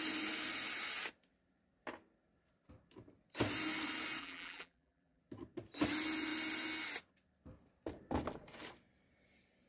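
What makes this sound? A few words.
power drill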